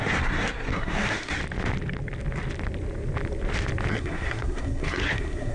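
Underwater sound from a hydrophone dipped in a shallow pond full of frog spawn: a low rumble with scattered clicks and knocks from the hydrophone moving in the water. Nothing can really be heard from the frog spawn itself.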